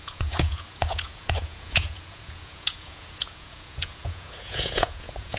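Close-miked eating sounds: a spoon taking Almond Bonbon ice cream from a paper tub and lips and mouth smacking and chewing, heard as irregular small clicks and soft thumps, with a short cluster of wetter noise about five seconds in.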